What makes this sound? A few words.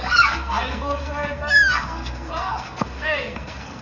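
children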